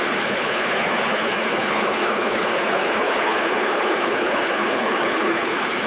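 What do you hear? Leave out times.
Electric locomotive-hauled passenger train of stainless-steel coaches rolling past close by. Wheel clicks over rail joints come first.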